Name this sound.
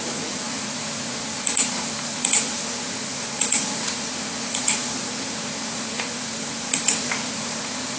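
computer mouse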